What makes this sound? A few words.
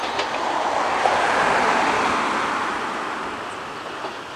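train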